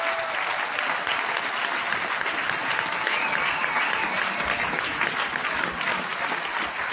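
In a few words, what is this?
crowd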